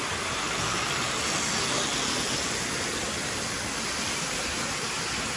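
Model railway diesel locomotive, a class 56, hauling a train of coal hopper wagons along the track: a steady rolling rumble of wheels and motor that swells a second or two in as the train passes close, then eases off.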